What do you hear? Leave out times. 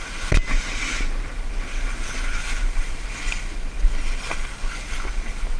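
Fabric boat cover rustling as it is pulled and bunched up by hand, with wind buffeting the microphone.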